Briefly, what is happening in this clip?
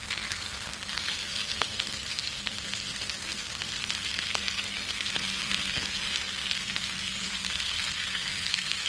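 Lamb chops sizzling on a hot iron griddle plate over a wood fire, a steady frying hiss with a few sharp clicks.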